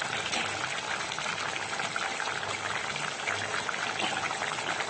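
Watery curry gravy of potatoes and peas boiling in a pot: steady bubbling with many small pops.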